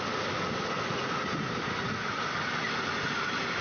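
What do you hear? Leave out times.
Freight train of tank wagons rolling past: a steady rumble of wheels on rail with a continuous high ringing tone over it.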